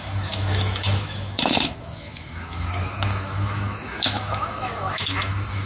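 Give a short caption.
Scattered metal clicks and clinks of pliers working on the pivot screw of a pair of steel shears as it is being loosened.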